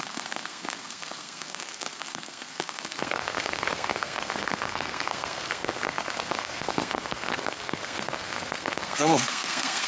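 Rain falling, with many separate drops ticking. From about two and a half seconds in, the drops come denser and louder.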